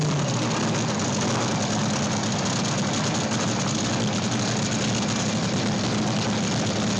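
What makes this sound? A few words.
race car engine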